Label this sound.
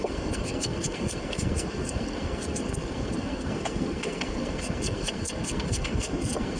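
potato sticks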